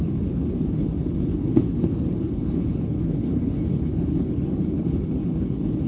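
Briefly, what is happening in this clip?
Deep, steady roar inside the cabin of a Boeing 737-800 climbing after takeoff: its CFM56-7B jet engines and the airflow over the fuselage, heard through the cabin walls.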